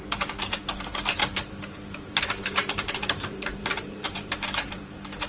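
Computer keyboard typing: faint, uneven runs of keystrokes as a line of text is entered, over a low steady hum.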